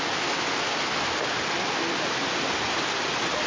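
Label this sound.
waterfall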